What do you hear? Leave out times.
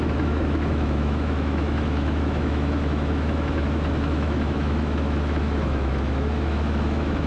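Diesel engine of heavy earthmoving equipment running steadily and loudly at a constant speed, a deep even hum with no change in pitch.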